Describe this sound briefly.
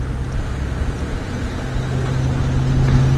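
Road traffic.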